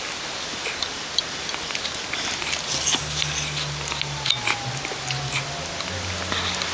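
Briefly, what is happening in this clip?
Newborn Miniature Bull Terrier puppies suckling at their mother: small wet smacking and clicking sounds.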